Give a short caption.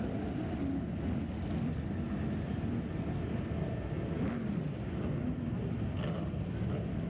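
A pack of BriSCA F1 stock cars' V8 engines running around a shale oval, the engine notes rising and falling as the cars accelerate and lift off.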